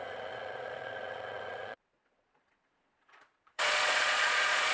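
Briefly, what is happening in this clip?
Small metal lathe running with a part spinning in the chuck while abrasive cloth is pressed against it: a loud hissing rasp over the motor's steady whine, in two spells. Between them the whine carries on alone and more quietly, and it dips briefly in pitch a few times.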